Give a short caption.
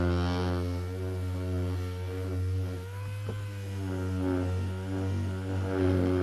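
Electric power sander running with 180-grit paper on a plastic wheel trim: a steady motor hum with a gritty sanding rasp, its pitch wavering slightly as it works.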